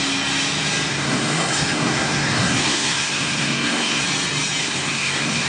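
RC-02W shoe repair finisher machine running with no shoe on it: electric motors spinning the trimmer cutters, sanding belts and polishing brushes, with the built-in dust extraction. A steady rushing hiss over a low hum.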